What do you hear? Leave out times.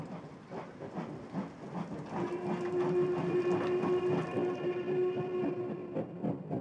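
Steam locomotive sounds.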